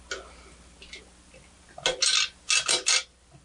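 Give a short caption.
Sharp metallic clicks and clinks as a Tial external wastegate and its V-band clamp are fitted by hand onto a stainless steel exhaust header.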